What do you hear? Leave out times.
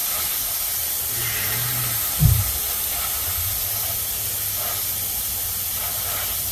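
Dual-action airbrush spraying enamel paint onto a model car body.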